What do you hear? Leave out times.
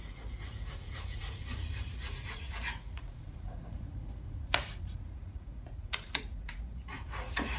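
Hands rubbing a vinyl decal's transfer tape down onto a truck's bed side, smoothing it flat so no air is trapped: a faint, continuous scratchy rubbing.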